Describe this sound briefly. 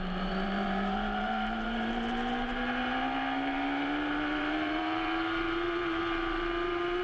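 Suzuki sports bike's engine heard from on board at track speed.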